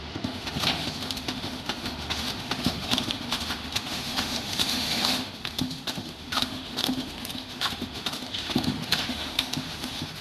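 Wooden stick stirring a wet cement screeding mix in a plastic bucket: irregular knocks and scrapes of the stick against the bucket's sides and bottom, several a second.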